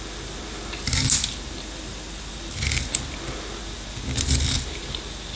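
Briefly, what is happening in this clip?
Wooden pencil being turned in a small handheld plastic blade sharpener.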